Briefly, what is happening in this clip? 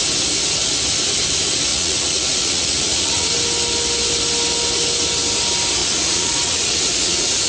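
Loud, steady hiss of compressed air rushing through blasting equipment.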